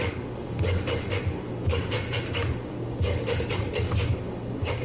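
A lemon being rubbed across a microplane zester, grating off zest in a run of quick, uneven rasping strokes, about two or three a second.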